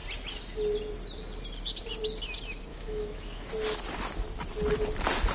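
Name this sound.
footsteps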